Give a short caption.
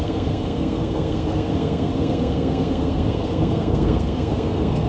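Running noise heard inside the cab of a KTX-Sancheon-type SRT high-speed train travelling through a tunnel.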